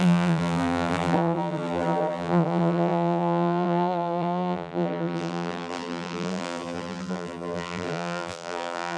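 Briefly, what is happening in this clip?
Rally car engines at full stage pace, revving hard and dropping again and again as the drivers change gear and lift for corners. The pitch climbs and falls throughout, with a few sudden changes where a different car or stretch takes over.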